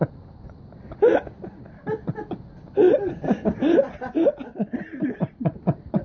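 Men laughing in repeated short bursts, with a few quick clicks in the first half-second.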